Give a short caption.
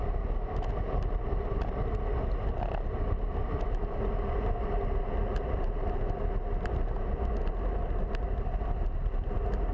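Steady wind rush over a handlebar-mounted camera, with the hum of road-bike tyres rolling on asphalt and occasional small clicks.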